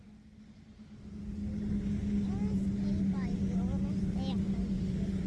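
A motorboat engine running steadily, building up about a second in and then holding at a constant pitch. A few short chirping calls sound over it in the middle.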